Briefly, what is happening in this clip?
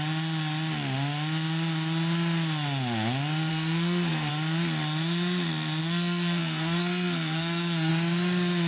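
Chainsaw cutting through a log, its engine pitch sagging and recovering again and again as the chain bites into the wood.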